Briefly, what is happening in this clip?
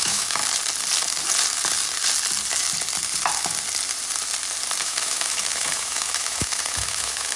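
Chopped spring onions sizzling in a little olive oil in a nonstick frying pan, a steady fry hiss.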